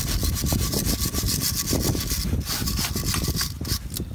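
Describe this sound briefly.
Hand wire brush scrubbing rust off the hub face and centre bore of an alloy wheel in rapid back-and-forth strokes.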